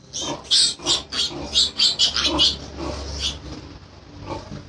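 Piglet squealing while being handled: a rapid run of short, shrill squeals, several a second, loudest from about half a second to three and a half seconds in, then only a few fainter ones.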